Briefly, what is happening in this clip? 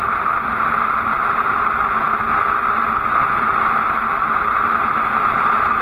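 Steady road and wind noise of a vehicle driving along a paved highway, with a faint steady low hum underneath, slowly getting louder.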